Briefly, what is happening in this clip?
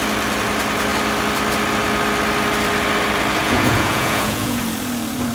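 McNeilus MSL garbage truck's diesel engine running at raised revs to drive the packer hydraulics.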